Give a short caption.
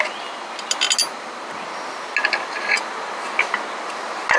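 Steel bolts and hardware clinking and tapping against a Dirty Dingo slider engine mount plate as they are fitted by hand, in irregular sharp clicks and small clusters.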